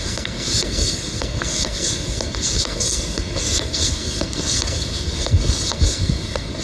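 Hand floor pump being worked steadily, about one stroke a second, pressurising the air chamber of a pneumatic antenna launcher. Each stroke gives a sharp click with a softer click in between.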